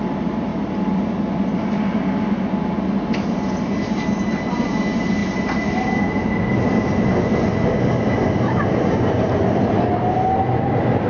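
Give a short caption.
Keihan 800 series electric train pulling out of a subway station under automatic train operation, heard from the driver's cab.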